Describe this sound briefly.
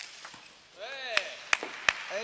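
A table tennis doubles rally: the celluloid ball clicks sharply off bats and table in quick exchanges.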